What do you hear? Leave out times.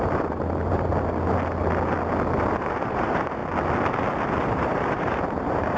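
Cessna 150's four-cylinder air-cooled engine and propeller at full takeoff power as the plane lifts off and climbs away.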